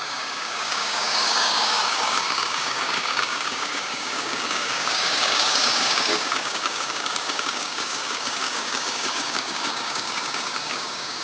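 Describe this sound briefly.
Model railway trains running on sectional track: the locomotives' small electric motors whirring and the wheels rattling over the rail joints.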